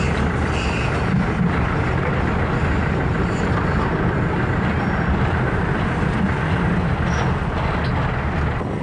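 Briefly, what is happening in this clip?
Jeepney engine running and road rumble, heard from inside the passenger cabin.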